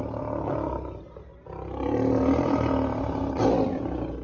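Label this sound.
lion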